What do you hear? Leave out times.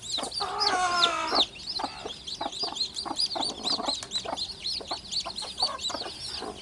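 A brood of newly hatched chicks peeping without pause in rapid, high cheeps, while the mother hen clucks low among them.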